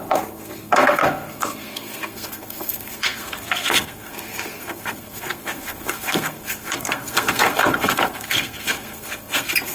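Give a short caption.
Intermittent clicks, clatters and knocks of plastic lock clips and parts being worked by hand as a Ford Fiesta's radiator is pried and lifted free of the A/C condenser, under a faint steady hum.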